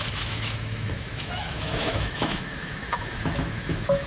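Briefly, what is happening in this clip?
Oil sizzling faintly in a non-stick frying pan as marinated chicken legs are laid in.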